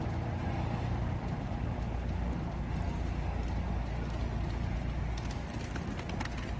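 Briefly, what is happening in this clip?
A wheeled road tourist train drives over cobblestones with a steady low rumble.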